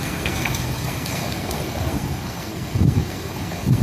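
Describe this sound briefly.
Steady low wind rumble on the microphone over churning spring-fed pond water, with faint distant voices.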